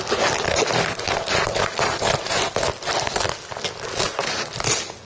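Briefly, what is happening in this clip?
White plastic mailing bag crinkling and crackling as it is handled and worked open, a dense run of irregular sharp crackles.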